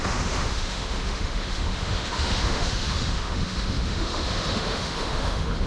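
Wind rushing over the microphone of a camera mounted on a handheld wing-foil wing, with small waves washing against a rocky shore.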